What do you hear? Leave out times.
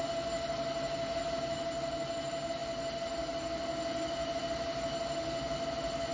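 CNC lathe cutting a ductile iron roll with a carbide insert: steady machining noise with a high, even whine.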